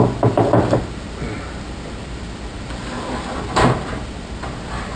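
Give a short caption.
A wooden cane knocking against things overhead.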